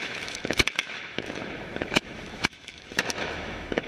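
Firecrackers going off all around in irregular sharp cracks, over the fizzing of a firework fountain spraying sparks that dies away about two and a half seconds in.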